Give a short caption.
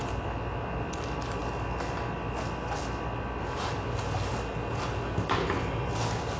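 Plastic wrapping crinkling and rustling as a bagged mechanical keyboard is handled.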